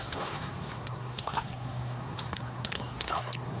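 Light sloshing and small splashes of shallow pond water as a landing net is dipped to scoop a hooked bluegill, with scattered small ticks.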